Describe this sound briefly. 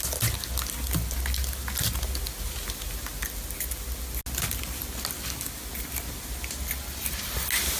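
Scattered small clicks and cracks of a baby macaque picking seeds out of a dried sunflower head and chewing them.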